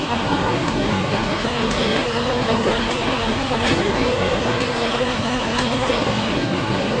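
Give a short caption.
Double-decker diesel buses idling at their stands: a steady low engine hum mixed with air-conditioning noise, with a few faint clicks.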